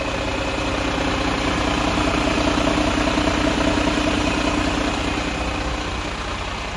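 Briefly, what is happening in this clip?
Mercedes-Benz Atego 1530's six-cylinder diesel engine idling steadily, growing louder and fainter in slow swells.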